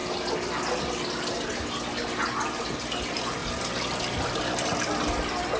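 Fish-tank filter trickling water steadily into an aquarium, with a few soft low thumps near the end.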